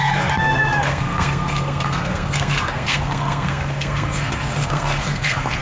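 A rooster crows once at the start, a single call of about a second. A few sharp knocks follow: a basketball bouncing on the concrete court, over a steady low hum.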